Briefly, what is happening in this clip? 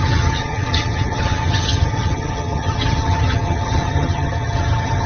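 Steady electric hum of a small handheld air blower running while it pushes wet acrylic paint across a canvas.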